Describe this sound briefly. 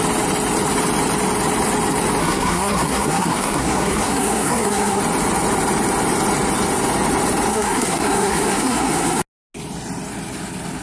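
Bizon Rekord Z058 combine harvester running steadily while cutting grain.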